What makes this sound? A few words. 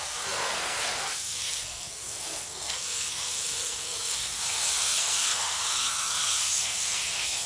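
hose spray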